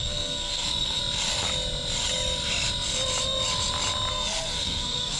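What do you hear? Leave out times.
Hydraulic pump of a 1/12-scale metal RC excavator whining steadily as the boom, arm and bucket work.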